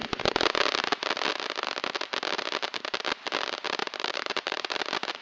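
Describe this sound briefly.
A 200-gram consumer firework fountain burning.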